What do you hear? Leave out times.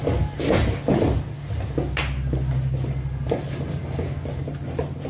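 Thuds, scuffs and rustles from two people stepping and grappling barefoot or in soft shoes on foam floor mats, with hands and bodies meeting and clothes brushing.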